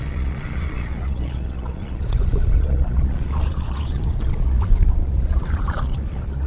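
Open-water ambience aboard a small fishing boat: a steady low rumble of wind and water, with faint scattered light clicks and knocks in the second half.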